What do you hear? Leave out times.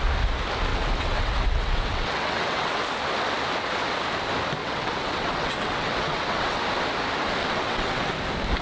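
Heavy rain pouring down steadily.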